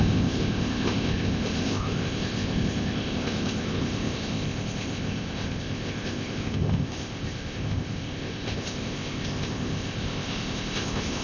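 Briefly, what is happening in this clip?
Freight cars rolling past close by: tank cars, covered hoppers and boxcars with their steel wheels clattering over the rail joints in a steady, loud rumble with scattered clicks.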